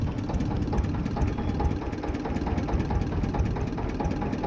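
Small stationary engine running steadily as it drives a sugarcane juice crusher's rollers, cutting in suddenly at the start.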